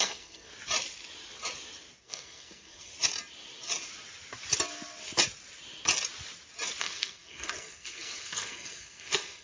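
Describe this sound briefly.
Short-handled hoe chopping into grass and soil, clearing weeds.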